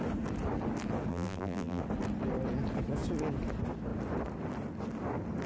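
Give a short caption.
Wind buffeting the microphone of a phone taped to the chest of a rider on a moving mountain bike, over a steady rumble of tyres on pavement.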